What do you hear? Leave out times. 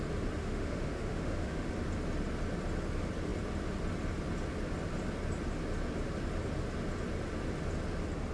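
Scania K230IB coach's Scania DC9 230 hp diesel engine running steadily, a low, even drone.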